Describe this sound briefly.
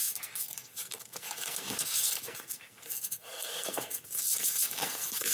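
Paper rustling and crinkling: tags and inserts slid in and out of envelope pockets and pages of a handmade paper journal turned, in short, uneven scrapes and crinkles.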